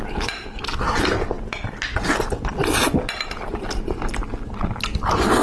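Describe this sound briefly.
Close-miked eating: a person chewing and biting mouthfuls of saucy crayfish tails and rice.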